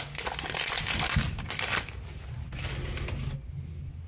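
Plastic wrapper of a trading card pack crinkling and tearing as it is ripped open, a dense crackle that stops about two seconds in.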